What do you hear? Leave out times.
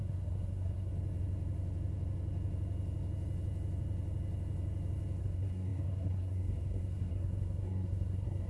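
A vehicle engine idling steadily close by, a constant low hum that does not change.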